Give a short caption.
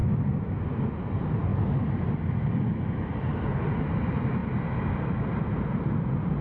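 Two Panavia Tornado jets' RB199 turbofan engines running steadily as the aircraft hold on the runway before take-off: a loud, even jet rumble.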